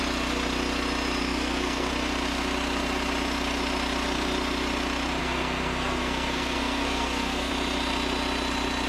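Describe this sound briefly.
Woodland Mills HM130 portable bandsaw mill's gas engine running steadily at an even speed.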